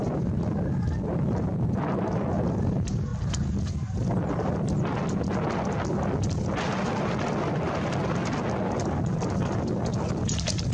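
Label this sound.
horse hooves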